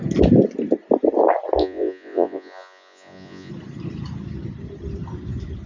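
Street noise on a phone microphone: irregular low buffeting bumps for about the first half. From about halfway there is a steady low rumble of traffic.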